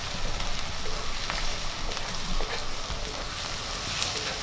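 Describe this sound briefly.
Chopped shallots sizzling in hot oil in a heavy black iron wok, with a wooden spatula stirring and scraping them against the pan in intermittent clicks and swells.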